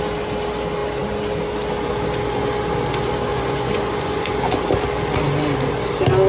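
Diced ham and corn frying in a pan on an induction cooker: a low sizzle over the cooker's steady hum, with a few light clicks and one sharper knock about six seconds in.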